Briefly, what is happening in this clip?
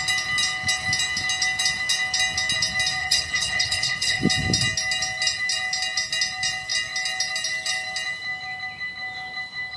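Train with an electric locomotive running close by: a steady whine of several tones over a low rumble and knocks.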